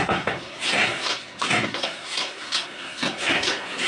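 A hand trowel scraping and digging through a heap of sand-and-cement bedding mix, with irregular gritty scrapes and small knocks.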